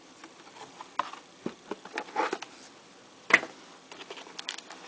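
Cardboard packaging and a plastic bag being handled: scattered light taps and crinkles, with one sharper click a little before three and a half seconds in and quicker crinkling near the end as the bagged phone is picked up.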